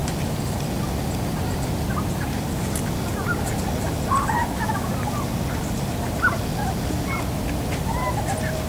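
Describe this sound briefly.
Short, scattered bird calls.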